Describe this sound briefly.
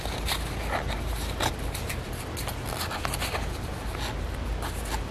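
Soft rustling and light scattered clicks of paper pages and binding cord being handled while a junk journal's binding is tightened, over a low steady hum.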